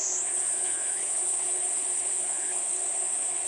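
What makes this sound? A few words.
insects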